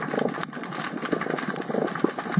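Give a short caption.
Steady underwater crackling made of countless fine clicks and ticks, which the diver attributes to small rocks rolling across the sea floor in the current and tide.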